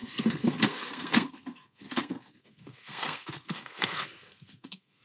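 Rustling and scattered light knocks of camping gear being handled on the tent floor, as a small kettle and mug are set out for coffee beside the stove.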